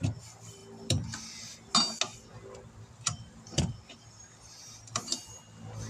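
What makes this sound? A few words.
tire iron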